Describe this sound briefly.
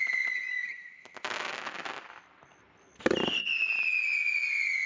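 A 43-shot firework cake firing.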